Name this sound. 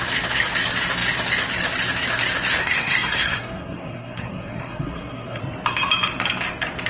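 cocktail shaker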